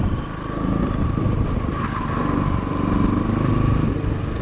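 Bajaj Pulsar NS200's single-cylinder engine running steadily as the motorcycle rides along a gravel road, heard from the rider's seat.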